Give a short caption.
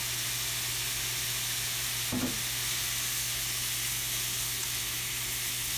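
Thin slices of beef sizzling in sesame oil in a frying pan, stirred with chopsticks; a steady frying hiss.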